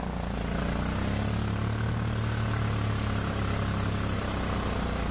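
A vehicle's engine running steadily at an even, low speed, a little louder from about one and a half seconds in.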